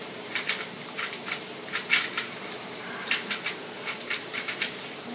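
Quick, irregular clicking of a plastic Rubik's cube as its layers are turned one-handed, several clicks a second, over a faint room hum.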